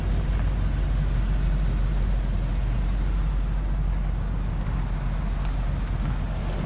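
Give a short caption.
Isuzu NPR HD's gasoline 6.0-litre V8 idling steadily, a low, even rumble heard close to the truck, with a few faint clicks.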